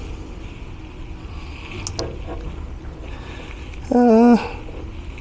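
Light handling clicks, two in quick succession, as fingers work a wire at a solder joint on a battery's BMS board. About four seconds in comes a brief hummed 'mm' of hesitation from a man's voice, the loudest sound here. A steady low hum runs underneath.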